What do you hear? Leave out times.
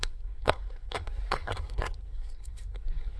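Microspikes being pulled over a hiking boot.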